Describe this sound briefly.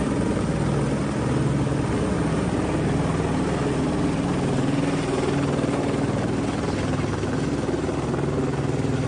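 Helicopter rotor and turbine running steadily overhead, hovering while it lifts a cow slung on a long cable.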